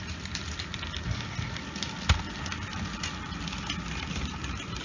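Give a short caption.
Model train running on the layout: a steady low rumble from the wheels of a model diesel locomotive and its wagons on the track, with scattered clicks as they pass over rail joints.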